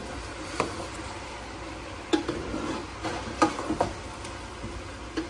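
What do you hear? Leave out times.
Spices and ginger-garlic paste sizzling as they fry in a pan while a metal spoon stirs.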